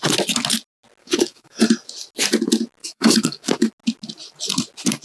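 Computer keyboard typing in quick irregular runs of keystrokes, faint, with brief pauses between the runs.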